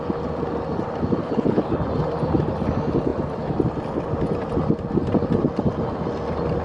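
Wind buffeting the microphone of a slowly moving vehicle, over the vehicle's running noise and a steady hum.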